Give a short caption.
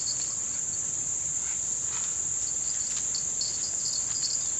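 Steady high-pitched drone of insects in tropical riverside forest.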